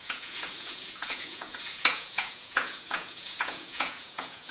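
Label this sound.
spoon and bowl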